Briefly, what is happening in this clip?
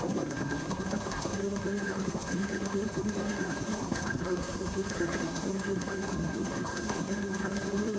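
Steam traction engine running, heard from on board: a steady, dense mechanical clatter of its gearing and motion over a continuous low hum.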